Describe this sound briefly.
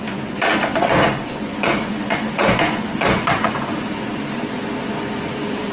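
Aluminium drink cans knocking and clattering against a clear plastic can-organizer bin as they are set into it.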